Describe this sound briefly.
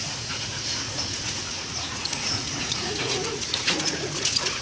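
Several dogs playing together.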